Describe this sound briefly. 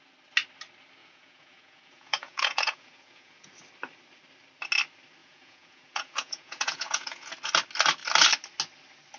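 Handheld plastic dry-fruit cutter chopping cashews and almonds.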